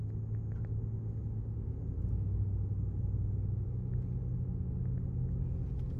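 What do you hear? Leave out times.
Car engine and road noise heard inside the cabin of a moving car.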